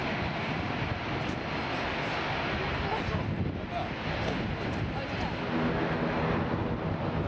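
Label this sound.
aircraft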